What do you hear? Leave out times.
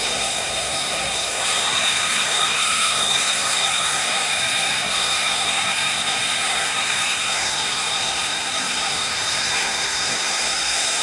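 F-35B's Pratt & Whitney F135 turbofan idling on the ramp: a steady jet whine of high, even tones over a rushing hiss.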